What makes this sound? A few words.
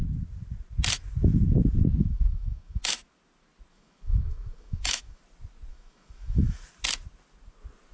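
click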